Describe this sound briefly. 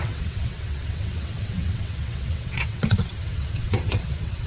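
A few short, light clicks over a steady low room hum.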